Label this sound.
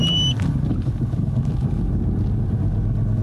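outboard motor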